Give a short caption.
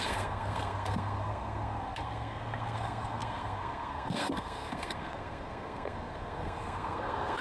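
A spade working composted manure out of a wheelbarrow and around a shrub's roots: short scrapes and sharp knocks of the blade.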